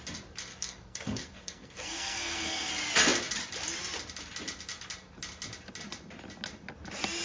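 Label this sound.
drill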